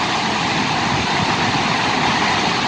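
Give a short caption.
Gokak Falls in flood: a steady roar of a large volume of water pouring over the falls.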